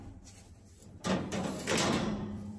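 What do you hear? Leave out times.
Sauna stones knocking and clacking against each other and against the metal stone cage of a sauna heater as they are set in place by hand around the heating elements. The clatter comes in several bursts of clicks with short pauses between them.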